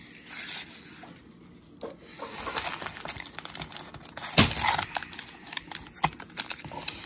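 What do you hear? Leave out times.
Foil trading-card pack wrappers crinkling and rustling as the packs are pulled out of a cardboard box and handled, with scattered scrapes and taps.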